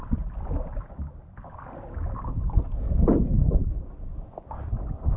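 Sea water slapping and splashing against the hull of a wooden fishing boat, with wind buffeting the microphone.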